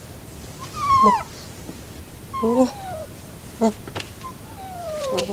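A kitten mewing, about five thin cries that each fall in pitch, the last one the longest. The cries are faint.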